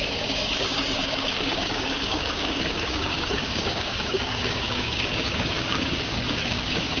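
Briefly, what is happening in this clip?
Water from a small koi-pond waterfall spilling into the pond: a steady trickling splash.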